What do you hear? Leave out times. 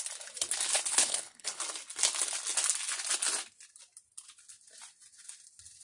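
Thin clear plastic bag of diamond-painting drills crinkling and rustling as hands work it open.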